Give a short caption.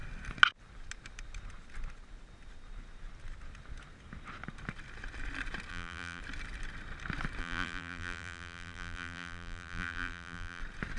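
Mountain bike ridden over a rough dirt singletrack: the chain and frame clatter and rattle over bumps as the tyres roll.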